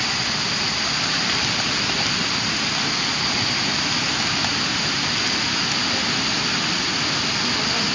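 Steady outdoor background hiss with a constant high-pitched whine and a few faint ticks; no distinct event stands out.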